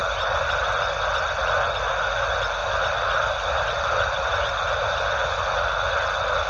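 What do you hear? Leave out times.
Dense, steady night chorus of calling frogs, with a continuous high trill layered on top.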